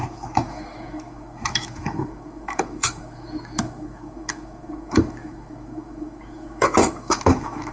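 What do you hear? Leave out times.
Plastic case of a Dyson DC35 vacuum battery pack being pried open with a thin metal pick and screwdriver: irregular clicks, taps and scrapes of metal on hard plastic, with a few louder snaps and a short creak as the tightly clipped case resists.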